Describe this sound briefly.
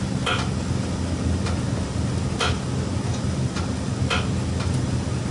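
Logs burning in a wood-burning stove: faint, irregular crackles and pops, four sharper ones among several weaker ticks, over a low steady hum.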